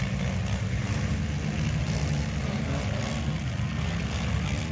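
Engines of several stock compact demolition derby cars running and revving together, a dense steady rumble with no single crash standing out.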